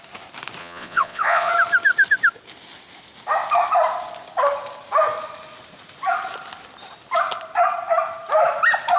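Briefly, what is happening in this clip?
Hounds, an American Foxhound and a veadeiro deer hound, baying in repeated bouts of rapid calls with short pauses, the sign that they are on the scent, working to raise a deer.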